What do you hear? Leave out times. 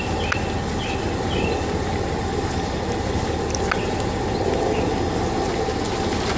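Small hatchback's engine idling steadily.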